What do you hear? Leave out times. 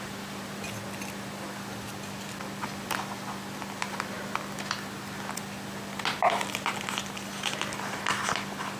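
Thin clear plastic candy molds crinkling and crackling as hands flex them to pop out gummy candies, in scattered clicks and short bursts.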